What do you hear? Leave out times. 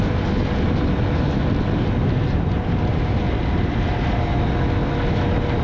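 Motorcycle riding at road speed: a steady engine hum buried under continuous wind noise buffeting the microphone.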